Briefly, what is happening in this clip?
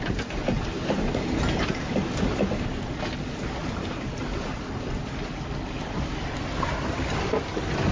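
Wind and waves rushing around a small sailboat sailing close-hauled in 15 to 20 knots of wind, with wind buffeting the microphone and scattered short knocks.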